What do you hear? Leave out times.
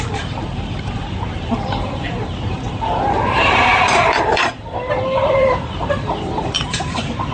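Chickens clucking.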